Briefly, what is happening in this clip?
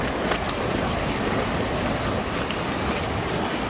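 Fountain water jets shooting up and splashing back into a stone basin, with spouts on the plinth pouring into it: a steady rushing splash.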